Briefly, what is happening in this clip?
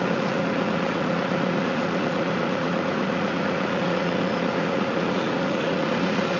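Steady machine drone with a constant pitched hum, unchanging throughout.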